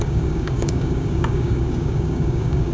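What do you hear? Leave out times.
A steady low rumble of room noise.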